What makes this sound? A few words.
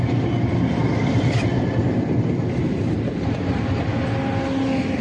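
passenger train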